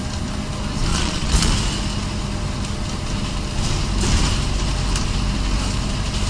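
Inside a Scania OmniCity N230UD double-decker bus on the move: its 9-litre five-cylinder diesel runs with a steady low drone under road noise, with a couple of brief sharper sounds about one and a half and four seconds in.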